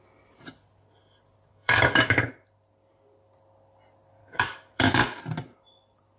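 Aluminium pot lid clattering on a rice handi, taken off and put back on. It comes in two short bursts of metal rattling: one about one and a half seconds in, and a knock followed by a longer rattle about four seconds in.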